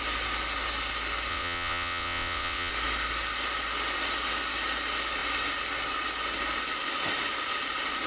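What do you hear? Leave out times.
Steam locomotive No. 4 Loch venting steam in a loud, steady hiss.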